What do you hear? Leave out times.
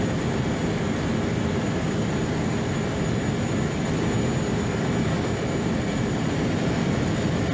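Single-engine floatplane's engine and propeller running with a steady, loud drone, heard from inside the cabin on the approach to a water landing.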